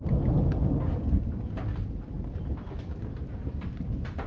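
Approaching thunderstorm: a steady low rumble with scattered faint clicks.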